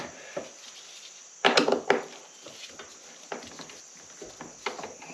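Clicks and knocks of battery cables and terminal hardware being handled while a pair of lithium batteries is wired to a solar charge controller: a cluster of sharp knocks at the start, another a little over one and a half seconds in, then lighter scattered clicks.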